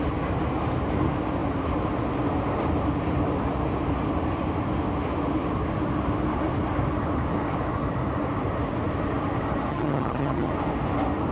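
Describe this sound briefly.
MTR M-Train running between stations on the Kwun Tong line, heard from inside the car.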